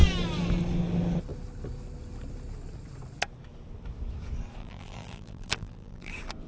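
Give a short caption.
Baitcasting reel casts.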